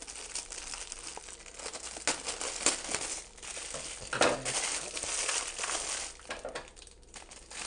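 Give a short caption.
Clear plastic packaging crinkling and rustling as hands grip and work it.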